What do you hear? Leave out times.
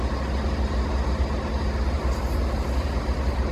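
Steady drone of a diesel train engine running at idle, with a low rumble underneath and no change in pitch.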